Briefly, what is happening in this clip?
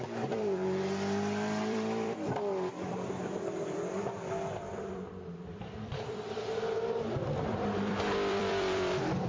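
Peugeot 205 T16 Group B rally car's turbocharged 1.8-litre four-cylinder engine at full racing throttle: the pitch climbs and drops again and again as the car accelerates, shifts gear and lifts for corners, with sharp cracks at several lifts.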